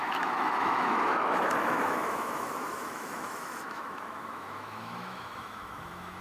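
A car passes close by, its tyre and engine noise swelling to a peak about a second in and then fading. From about halfway, the faint low note of a 2012 Honda CBF125's single-cylinder four-stroke engine is heard as the motorcycle approaches.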